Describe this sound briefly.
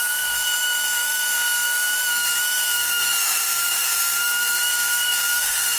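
Random orbit sander running on a walnut slab with a vacuum dust-extraction hose attached.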